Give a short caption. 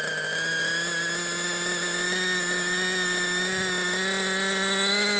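RC helicopter's small nitro engine running on the ground, climbing slowly in pitch and getting louder as the rotor spools up.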